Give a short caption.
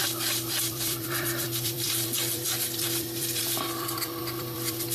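A cloth rag rubbing and wiping a small clear perspex disc, taking the tape residue off, with scattered light clicks of handling. A steady low hum runs underneath.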